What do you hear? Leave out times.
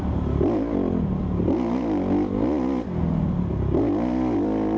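Dirt bike engine being ridden hard, revving up and down over and over as the throttle is worked through the turns.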